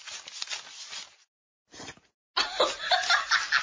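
A stack of paper banknotes riffled under a thumb: a rapid, irregular run of quiet papery flicks. After a short pause comes a louder burst of quick, choppy laughter.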